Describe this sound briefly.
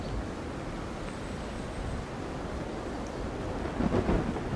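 Steady, dense rain mixed with ocean surf.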